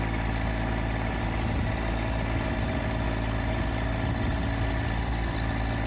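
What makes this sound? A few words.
tractor engine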